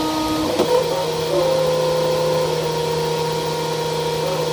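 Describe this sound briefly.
Stepper motors of an Emblaser 4-watt blue-diode laser engraver whining as the laser head travels over the gantry on its marking pass, the pitch stepping up and down as it changes speed, over a steady fan hum.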